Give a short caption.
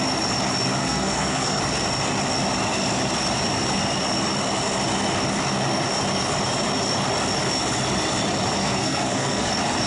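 Lockheed Hercules' four Allison T56 turboprop engines running steadily with all propellers turning: a constant high turbine whine over a loud, even propeller drone.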